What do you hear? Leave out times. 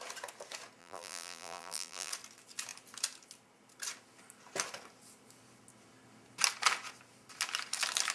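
Crinkling of MRE packaging pouches being handled, in bursts.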